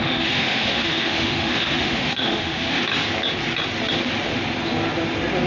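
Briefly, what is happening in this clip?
Broccoli sizzling in a hot wok.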